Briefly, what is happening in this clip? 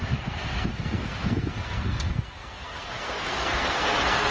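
Wind rushing over the microphone and road noise from a moving car, filmed out an open side window.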